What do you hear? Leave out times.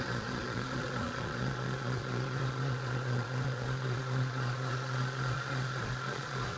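Guitar drone.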